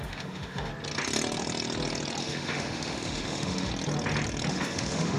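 Engine of an enclosed lifeboat running at a low rumble, then picking up to a louder, steady run with a hiss about half a second in.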